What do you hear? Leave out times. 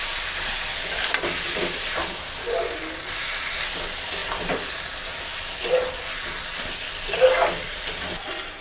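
Raw mutton pieces sizzling in hot oil and masala in a kadai, stirred with a metal spatula that scrapes and clinks against the pan.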